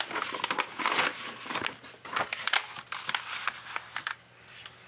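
Sketchbook paper pages rustling and crinkling as they are turned and pressed flat by hand, a quick run of crackling rustles that stops about four seconds in.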